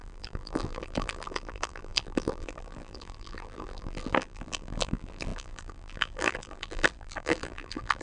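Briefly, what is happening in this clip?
Close-miked eating sounds: a man biting and chewing soft fruit and snacks, with a dense run of wet mouth clicks, squelches and crunches.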